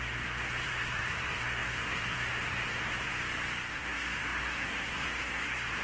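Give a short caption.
Steady radio-channel hiss with an electrical mains hum under it, on an open air-to-ground communications loop between transmissions.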